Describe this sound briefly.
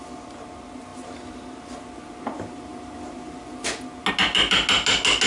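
A few light clicks and knocks of metal parts being handled.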